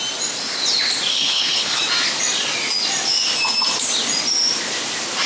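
Birdsong: several birds chirping and whistling in short high calls over a soft, steady hiss.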